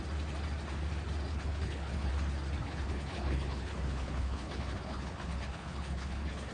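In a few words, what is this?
vehicle engine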